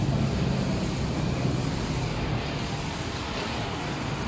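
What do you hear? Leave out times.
Steady motor-vehicle noise: an even rush of engines and traffic with no distinct events.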